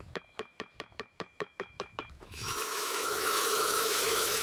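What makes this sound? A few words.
tapping, hose spray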